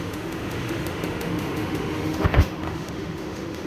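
Wire whisk stirring pancake batter in a bowl: soft swishing with faint ticks, over a steady low background hum. One thump about two and a half seconds in.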